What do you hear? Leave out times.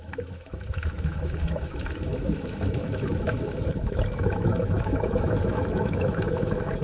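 Underwater sound from a scuba diver's camera.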